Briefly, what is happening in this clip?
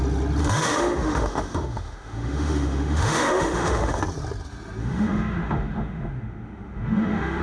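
Pagani Huayra BC's twin-turbo AMG V12 revved while standing still.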